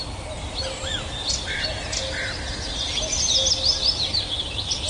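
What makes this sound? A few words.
songbirds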